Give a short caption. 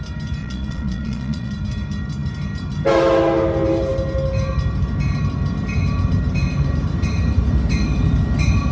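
COASTER diesel commuter train arriving at a platform.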